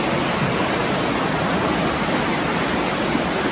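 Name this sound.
stream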